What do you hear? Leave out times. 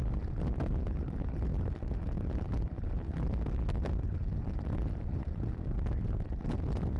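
Wind buffeting the microphone of a camera on a moving recumbent bicycle, a loud steady low rumble mixed with road noise.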